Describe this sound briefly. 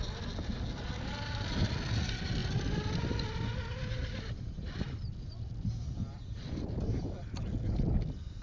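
Crawlmaster Pro 550 10T brushed motor and gears of an RC rock buggy whining as it climbs, the pitch rising and falling with the throttle.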